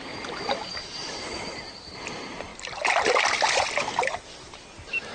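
River water trickling over rocks, with a short bout of splashing in the water about two and a half seconds in that lasts a second and a half.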